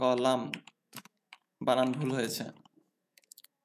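Computer keyboard typing: a few separate keystrokes between stretches of speech, then a faint quick run of keys near the end.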